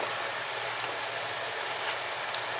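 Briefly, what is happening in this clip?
Soy-and-sake simmering sauce bubbling and sizzling steadily in a frying pan around chicken wings as it reduces, with a few faint clicks scattered through it.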